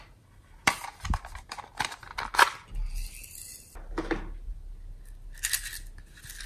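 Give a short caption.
Small plastic pots and a bottle of glitter being handled, opened and shaken over slime: irregular clicks, taps and short rustling pours.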